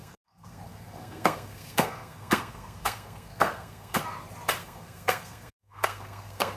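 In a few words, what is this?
machete chopping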